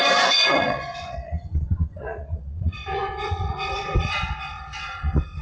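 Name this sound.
bell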